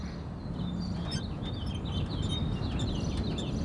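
Birds chirping, with short high chirps repeating from about a second in, over a steady low outdoor rumble.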